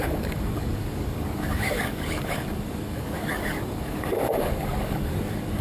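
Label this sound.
fish splash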